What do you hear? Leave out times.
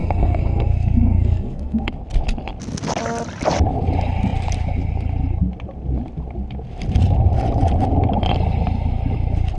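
A scuba diver breathing through a regulator underwater: a hiss on each inhale alternates with the rumble of exhaled bubbles, about six breaths in all.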